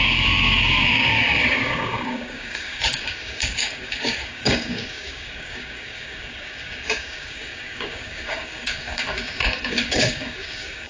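Small motor of a ring-making mini lathe running steadily with its chuck and ring mandrel spinning, then spinning down and falling quiet about one and a half seconds in. After that come scattered light clicks and taps of metal lathe parts being handled.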